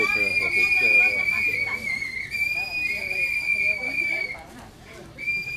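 A steady, high whistle-like tone sounds over a jumble of voices in an experimental electroacoustic noise piece. The tone breaks briefly about halfway through, stops about a second before the end, and comes back right at the end.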